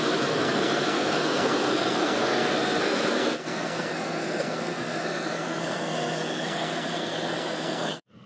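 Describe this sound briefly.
New Holland TC5.30 combine harvester running at close range while harvesting rice: a steady, loud engine and threshing-machinery noise.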